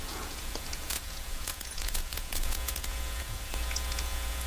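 Hand soldering of wire joints on a tube socket: scattered sharp clicks and taps from the wire, solder and iron being handled, over a steady low electrical hum that turns buzzier in the second half.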